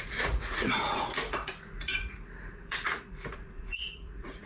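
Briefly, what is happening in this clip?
Metal pannier-mounting hardware clicking and clinking as bolts, spacers and a tubular carrier rail are worked into place by hand on a motorcycle's rear frame.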